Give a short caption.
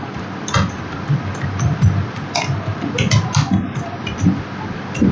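Typing on a computer keyboard: irregular keystroke clicks with short pauses between runs.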